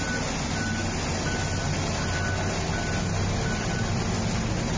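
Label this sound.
reversing alarm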